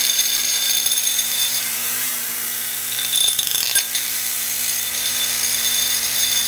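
AC electromagnet humming under power while an aluminum hard drive platter balanced on a nail on top of it is pushed around by eddy currents, buzzing and chattering against the nail in a loud, steady high-pitched rattle over the low hum. A couple of knocks come about halfway through.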